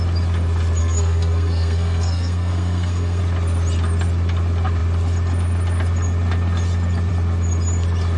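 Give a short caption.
Tracked bulldozer's diesel engine running steadily as the machine pushes through brush, a continuous low drone with faint scattered clicks over it.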